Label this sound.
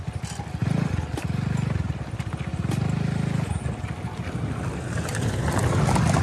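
engine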